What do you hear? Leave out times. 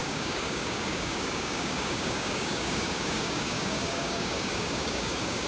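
Steady rushing roar of a large waterfall, Burney Falls, pouring into its plunge pool.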